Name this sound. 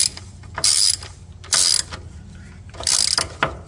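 ratchet wrench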